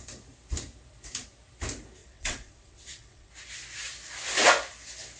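Paintbrush being cleaned in a water jar: a run of faint light knocks and taps, then a louder short swish about four and a half seconds in.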